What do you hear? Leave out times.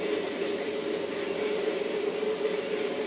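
Steady rumble and hum of trains running on an N-scale model railroad layout, with an even mid-pitched drone and no distinct clicks or changes.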